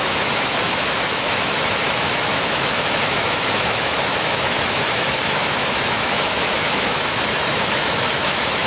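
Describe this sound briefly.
Small waterfall and rapids pouring over rock ledges: a steady, even rush of water, bright and hissy with little deep rumble.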